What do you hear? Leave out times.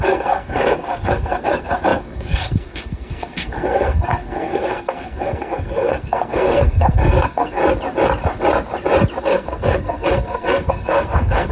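Small violin-maker's finger plane shaving the arch of a violin plate in quick, short strokes: a dense rasping run broken by a few brief pauses, as high spots in the lower bout are smoothed out.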